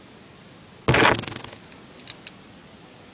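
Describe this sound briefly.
Handling noise.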